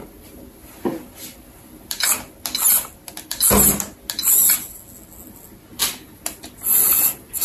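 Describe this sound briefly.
Small electric motor of a handmade RC mini tractor running steadily.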